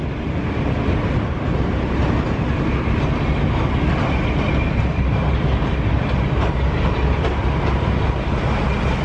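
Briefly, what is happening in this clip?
A train of coaches running close past a station platform: a loud, steady rumble of wheels on the track.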